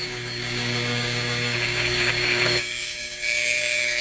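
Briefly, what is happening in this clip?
Metal wire-cutting wheel held against sandpaper glued to a spinning hard-drive platter: a high rasping hiss in two long passes.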